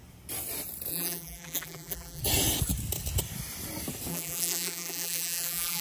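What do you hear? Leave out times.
Garden hose spraying water onto grass and soil.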